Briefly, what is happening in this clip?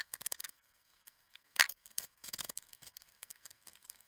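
Hand work on freshly laid brick and mortar.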